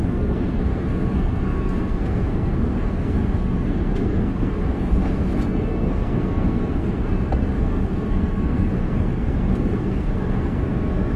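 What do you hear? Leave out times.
Steady cabin rumble of an Airbus A350-900 taxiing, heard from inside the cabin, with its Rolls-Royce Trent XWB engines running.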